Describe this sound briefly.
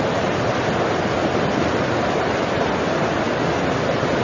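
Steady, even rushing noise, like running water or wind, with no breaks or calls in it.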